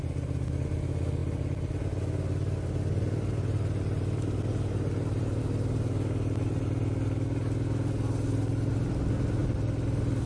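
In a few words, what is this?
motorcycle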